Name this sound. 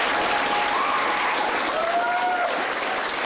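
audience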